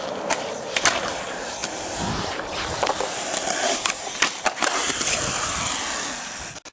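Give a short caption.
Skateboard wheels rolling on concrete, a steady rushing with repeated sharp clacks and knocks of the board.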